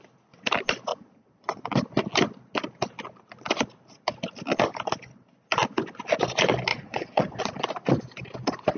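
Small cardboard product box being opened by hand: an irregular run of crackles, clicks and tearing as its sealed top and tuck flap are worked loose, getting busier about five and a half seconds in.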